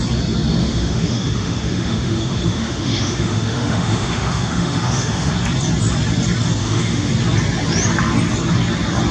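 Steady outdoor background hiss, with a short rising bird chirp repeated about every two seconds.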